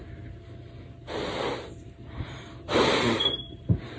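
Hard breaths blown out through a homemade sock face mask lined with a folded paper napkin, aimed at a lit lighter flame to test whether air gets through. There are two forceful blows, with a third starting at the end, and a short click near the end.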